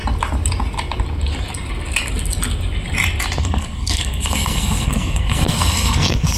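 Crunching and chewing of crispy fried green rice (cốm) pieces being eaten, with faint scattered small crackles. Two sharper taps stand out about five and a half seconds in.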